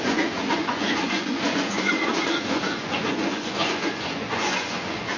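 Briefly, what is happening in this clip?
Passenger train running over rail joints and points, its wheels clattering in a steady stream of clicks. Under the clatter is the steady drone of the train's rear CNR-type generator car.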